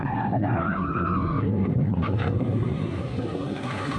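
Street traffic noise with a motor vehicle running close by. A wavering high tone sounds through the first second and a half, and a few short clicks come just past the middle.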